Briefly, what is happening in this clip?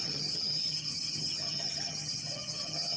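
Roosters crowing repeatedly.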